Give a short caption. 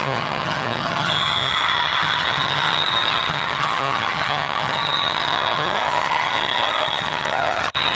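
Sound of a busy volleyball hall: volleyballs bouncing and being struck, athletic shoes squeaking in short chirps on the court floor, over a steady hubbub of players' and spectators' voices in a large echoing sports hall.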